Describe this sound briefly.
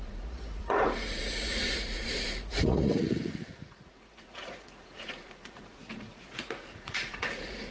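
Kitchen handling sounds.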